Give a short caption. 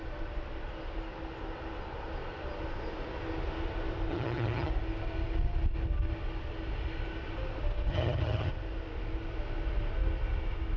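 Jet aircraft idling at an airport: a steady hum over a constant low rumble.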